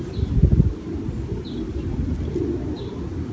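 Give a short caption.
Outdoor yard sound with a steady low rumble of wind and phone handling, light clinking of a dog's collar tags as the leashed dog sniffs around, and faint short bird chirps repeating in the background.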